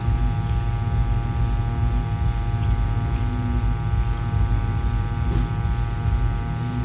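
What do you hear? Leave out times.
Hot air gun's blower fan running with a steady, many-toned hum.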